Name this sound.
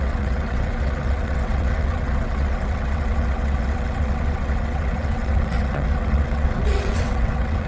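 truck engine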